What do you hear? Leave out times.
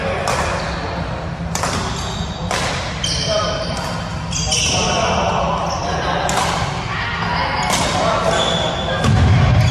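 Badminton rally: repeated sharp cracks of rackets striking the shuttlecock, with sneakers squeaking on the wooden court floor, all echoing in a large hall.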